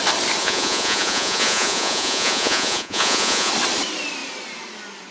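Vacuum cleaner running, its hose sucking dust out of an open computer power supply, with a few sharp clicks. About four seconds in the motor is switched off and winds down with a falling whine.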